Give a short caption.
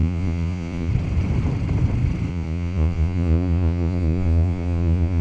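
Wind buffeting the microphone of a moving KTM 500 motorcycle, with the bike's engine running steadily underneath on a dirt-road ride.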